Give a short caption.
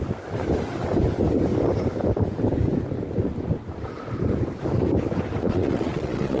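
Wind buffeting the microphone in uneven gusts, over the wash of small waves breaking on a sandy beach.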